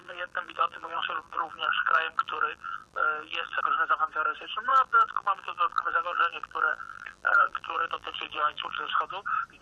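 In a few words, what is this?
speech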